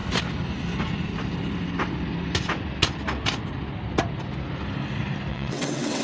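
A steady low motor hum with a few sharp clicks and knocks scattered through it; the hum drops away near the end.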